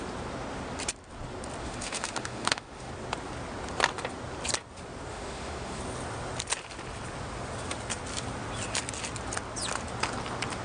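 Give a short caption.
Irregular light clicks and taps from a blue jay handling peanuts in the shell on a plastic platform feeder, its bill and feet knocking the nuts and the dish, over a steady outdoor background hiss.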